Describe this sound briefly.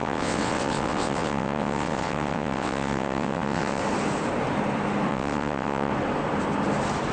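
Steady room noise: an even hiss with a low hum that does not change, and a few faint scratchy rustles at times.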